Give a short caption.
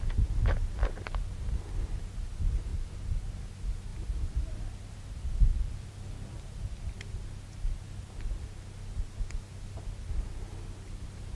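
Low wind rumble on the microphone. Over it come faint clicks from a tiny .22 Short pocket revolver being handled, its cylinder turned by hand.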